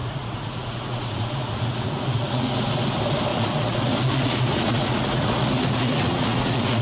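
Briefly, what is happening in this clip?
Class 150 Sprinter diesel multiple unit running in, its underfloor Cummins diesel engine humming and wheels rolling on the rails, growing louder as it draws close.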